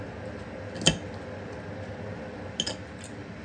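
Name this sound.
cutlery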